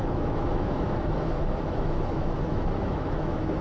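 Steady in-cabin driving noise from a Mazda 323F at motorway speed: a constant low rumble of tyres and wind, with a faint steady engine drone underneath.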